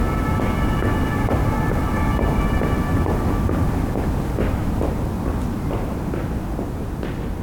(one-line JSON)
{"title": "Berlin: Vermessungspunkt Friedelstraße / Maybachufer - Klangvermessung Kreuzkölln ::: 20.03.2011 ::: 04:28", "date": "2011-03-20 04:28:00", "latitude": "52.49", "longitude": "13.43", "altitude": "39", "timezone": "Europe/Berlin"}